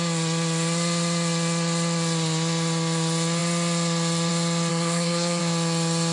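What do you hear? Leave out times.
Stihl MS461 single-cylinder two-stroke chainsaw cutting green fir at high revs, its pitch sagging under load and recovering a few times.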